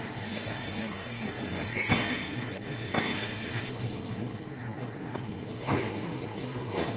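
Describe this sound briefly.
Passenger express train pulling out, heard from an open coach doorway.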